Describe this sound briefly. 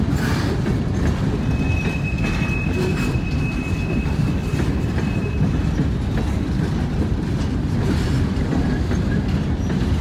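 A mixed-manifest freight train's cars rolling past with a steady heavy rumble, with a few sharp clacks from the wheels on the track.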